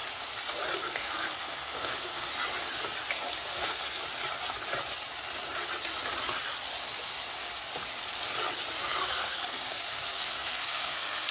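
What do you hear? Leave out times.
Lamb and yogurt masala sizzling in a metal karahi.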